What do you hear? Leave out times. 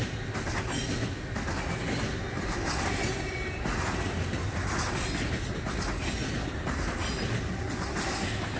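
Double-stack intermodal well cars rolling past close by.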